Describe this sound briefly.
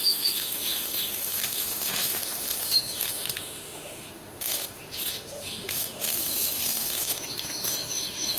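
Small birds chirping and calling at intervals, with a few short high whistled notes, over a faint steady hiss.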